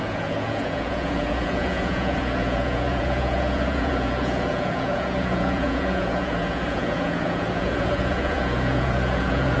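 Cable production line machinery running: a steady low drone with a broad mechanical whir over it.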